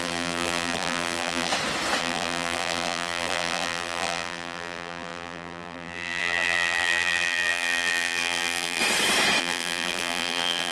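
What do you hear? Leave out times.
A long container freight train passing close by, its wheels clacking over the rail joints, with a high steady squeal from the wheels.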